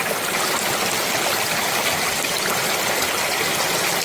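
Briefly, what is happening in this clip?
Shallow rocky stream rushing over stones, a steady watery noise throughout.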